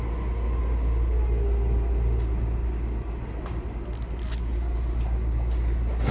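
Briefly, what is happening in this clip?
Tobu Urban Park Line electric train running, heard from inside the passenger car: a steady low rumble of wheels on rail with faint steady motor tones.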